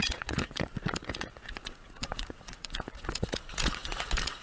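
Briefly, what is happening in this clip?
Handling noise and water splashing on a hand-held action camera.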